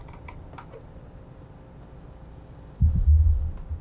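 Light metallic clicks as a motorcycle's hinged fuel cap assembly is handled on the tank, then a sudden heavy low thump about three seconds in.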